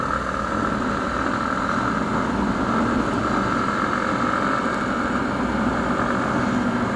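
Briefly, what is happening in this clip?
Motorcycle engine running steadily while riding at cruising speed, with wind and road noise.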